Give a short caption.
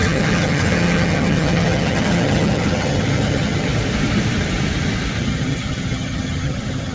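Sea surf breaking and washing up a sand-and-pebble beach.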